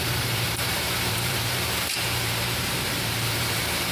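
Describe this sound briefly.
Steady low hum of workshop air-handling noise.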